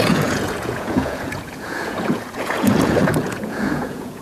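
Water lapping and slapping against a boat's hull, with wind on the microphone and a few irregular soft thumps.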